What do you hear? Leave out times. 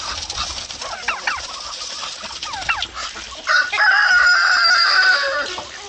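A flock of chickens clucking around a feed trough.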